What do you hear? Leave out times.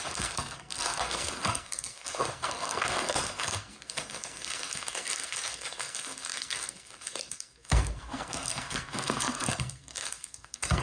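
Crinkling plastic wrapping and foil trading-card packs being handled.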